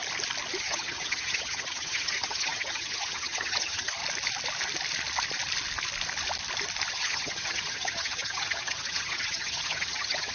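Shallow stream running over stones: a steady trickling rush of water with small splashy ticks.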